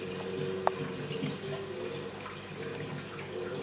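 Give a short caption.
Water steadily running and trickling as it circulates through a large reef aquarium, over a low steady hum and a slowly wavering tone.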